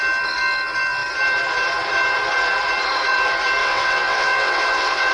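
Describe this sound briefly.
Train horn held in a steady multi-note chord as the train rolls past a grade crossing, with the rumble of the passing cars underneath.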